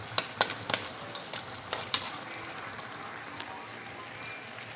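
Metal spatula stirring whole crabs in a pot of coconut-milk sauce, scraping and clacking against the pot and crab shells in a handful of sharp clicks during the first two seconds or so. Under it runs a steady hiss of the pot cooking.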